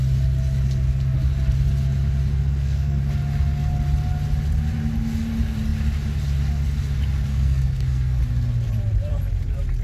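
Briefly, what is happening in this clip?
A car driving along wet streets, heard from inside the cabin. A steady low engine drone runs throughout, its pitch drifting slowly up and down with the speed, under road and tyre noise.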